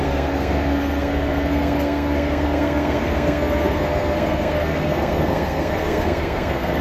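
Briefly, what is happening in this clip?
Scania K230UB OmniLink bus on the move, heard from inside the passenger saloon: a steady diesel engine drone and road noise.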